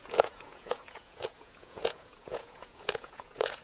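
Close-miked chewing of crunchy spicy chicken feet, one crisp crunch about every half second, seven in all.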